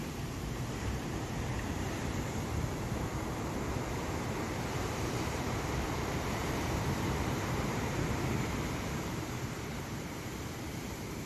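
Heavy storm surf at high tide: big waves breaking and washing up the beach in a continuous, steady rush of water.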